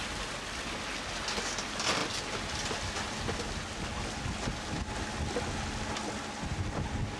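Wind buffeting the microphone and water rushing past a moving motorboat, a loud even rushing noise; a faint steady engine hum comes in about halfway through.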